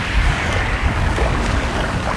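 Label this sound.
wind, water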